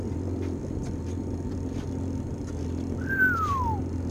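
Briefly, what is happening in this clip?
Outboard motor idling steadily in neutral.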